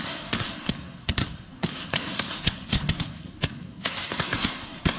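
Ground-fired consumer fireworks going off: a rapid, irregular string of sharp bangs and cracks, about four or five a second.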